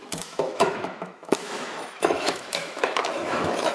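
Steel pry bar levering carpet tack strip up off a wooden floor: a run of irregular sharp clicks and knocks of metal on wood, with scraping as the thin nailed strip lifts and cracks.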